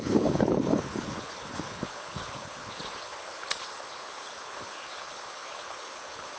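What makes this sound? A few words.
golf swing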